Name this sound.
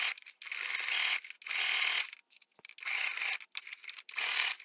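sewing machine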